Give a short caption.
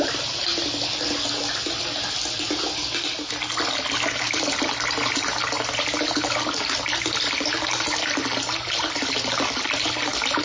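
Hot-spring water pouring steadily from a bamboo spout into a stone bathtub, splashing onto the water's surface.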